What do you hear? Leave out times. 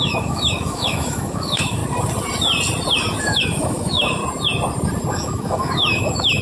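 Small bird chirping again and again, short high notes that sweep downward, in quick runs of two to four, over a steady low background noise.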